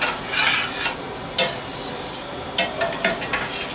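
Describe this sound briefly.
A metal utensil stirring cream sauce in a stainless steel pan, scraping and clinking irregularly against the bottom and sides.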